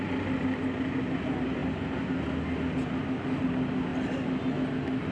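Steady murmur of a street crowd over a constant humming tone.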